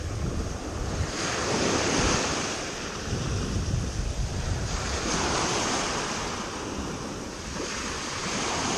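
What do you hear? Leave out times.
Small waves breaking and washing up a sandy shore.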